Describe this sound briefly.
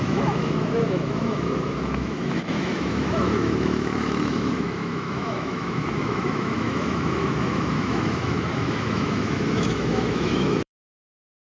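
Busy street ambience.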